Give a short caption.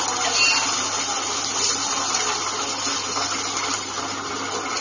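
Steady soft hiss of a rava dosa cooking in a covered nonstick frying pan on a gas burner.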